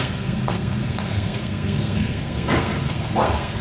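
A few light clicks and taps of a rifle scope being handled and adjusted on an air rifle. The sharpest click comes just after the start, with fainter ones through the rest, over a steady low hum.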